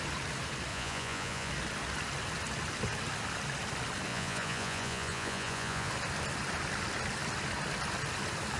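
Creek water running, a steady, even rush with no breaks.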